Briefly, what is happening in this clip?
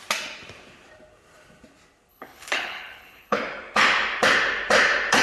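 Hammer blows on metal, knocking a cylinder liner loose from a tractor engine block, each strike with a short metallic ring.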